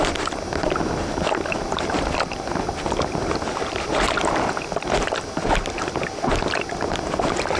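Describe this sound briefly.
Windsurf board sailing fast over wind chop: a continuous rush of water and wind broken by frequent hard slaps of the board on the waves.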